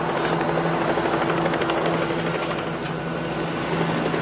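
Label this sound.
helicopter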